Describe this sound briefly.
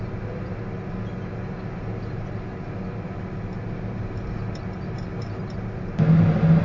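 John Deere tractor's diesel engine running while it plows snow, heard from inside the cab.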